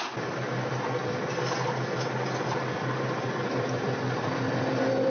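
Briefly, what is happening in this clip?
Flywheel-driven mechanical power press running.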